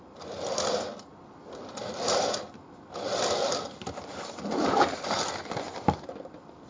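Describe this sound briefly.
A cardboard box being turned by hand on a round display stand.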